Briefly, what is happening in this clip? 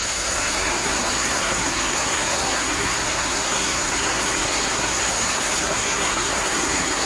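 Small woodland stream flowing and trickling steadily over a low cascade.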